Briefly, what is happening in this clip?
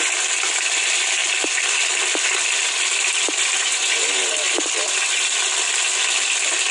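Tuna steaks sizzling steadily in hot oil in a non-stick frying pan.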